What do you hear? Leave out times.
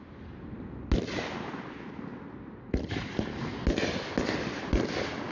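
Aerial fireworks shells bursting overhead.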